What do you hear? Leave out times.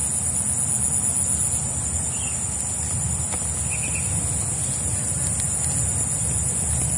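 Insects keep up a steady high drone over a low rumble.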